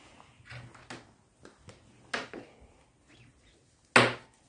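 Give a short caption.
Cardboard packaging being handled.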